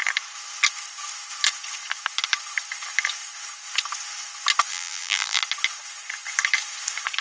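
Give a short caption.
Paper rustling and light irregular taps and clicks as paper cut-outs are handled, positioned and pressed down by hand onto a sheet of card, with a few sharper taps standing out.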